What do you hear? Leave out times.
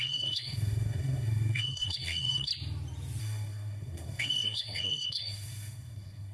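Ashy tailorbird (prenjak kepala merah) singing.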